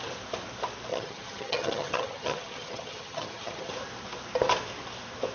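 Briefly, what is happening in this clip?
Onions and ginger-garlic paste sizzling in oil in a non-stick pot while a wooden spatula stirs them, with frequent, irregular light knocks and scrapes of the spatula against the pot.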